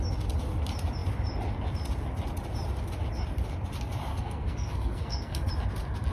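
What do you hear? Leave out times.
A small bird chirping over and over in short high notes, over a low steady rumble, with the soft, scattered hoof-falls of a horse walking on an arena surface.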